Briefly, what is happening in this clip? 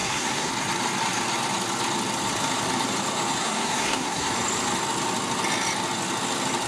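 Speedway Motors benchtop drill press running steadily while a quarter-inch bit drills through a cast metal skull air cleaner, with a steady motor hum and a high whine.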